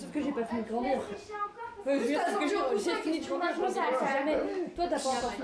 Lucé, France - Children playing during christmas time
During christmas time in Chadia's home, children are loudly playing.
28 December 2017, 21:00